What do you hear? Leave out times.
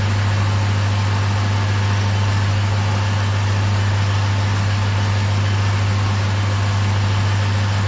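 Aquarium pumps running with a steady low hum over a constant hiss.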